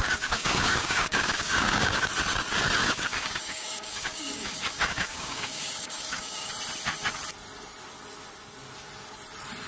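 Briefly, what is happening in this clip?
50 W fiber laser marking machine engraving a brass plate: a loud, fast-crackling hiss comes in two long stretches, with a quieter spell between them.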